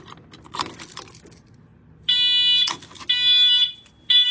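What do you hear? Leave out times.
Wheelock Eluxa multitone horn strobe sounding its Code 3 (temporal-3) horn tone.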